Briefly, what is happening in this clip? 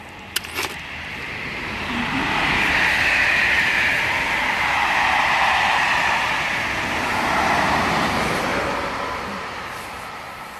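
A car driving past.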